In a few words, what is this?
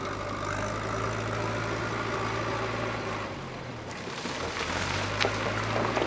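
backhoe loader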